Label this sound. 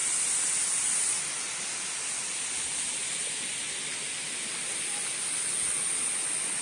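ambient noise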